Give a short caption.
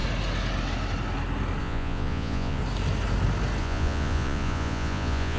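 Truck engine running steadily at low speed, heavily loaded with acacia logs, as it creeps down a steep dirt track: a continuous low rumble with a few faint knocks.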